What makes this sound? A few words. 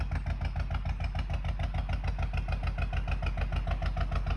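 boat engine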